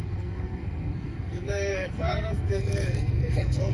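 A faint, distant man's voice answering briefly in the middle, over a steady low rumble that grows somewhat louder toward the end.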